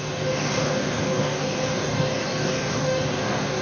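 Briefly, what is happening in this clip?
John Deere 9996 cotton picker running steadily while picking cotton, a constant machine drone with a steady held tone over it.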